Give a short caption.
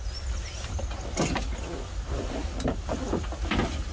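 A van's front seat on a camper swivel base being released and turned by hand: a few separate mechanical clicks and knocks.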